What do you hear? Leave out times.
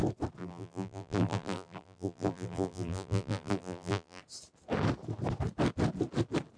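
A small piece of sponge pounced repeatedly on a canvas, dabbing on acrylic paint: quick runs of soft taps and light scratches in bursts with short pauses between.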